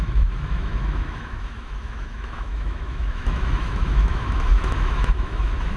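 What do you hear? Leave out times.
Strong wind buffeting the microphone over water rushing and splashing under a windsurf board sailing fast through chop.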